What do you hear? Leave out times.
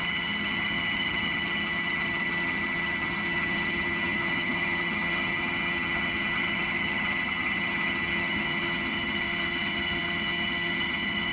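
Helicopter cabin noise in flight: a steady engine and rotor drone with a constant high whine over a low rumble, unchanging throughout.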